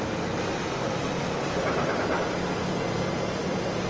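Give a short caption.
Bus cabin noise on the move: a steady engine drone and road noise, with short rattles and knocks from the body and fittings.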